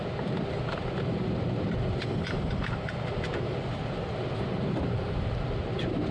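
Light plastic clicks and taps, most of them about two to three seconds in, as a battery is fitted and snapped into the battery compartment of a Tollamark MD-830 metal detector's plastic control box. A steady low rumble runs underneath.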